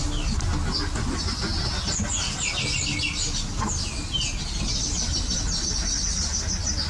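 Birds chirping: rapid high-pitched chirps throughout, with a run of falling chirped notes about one and a half to two and a half seconds in.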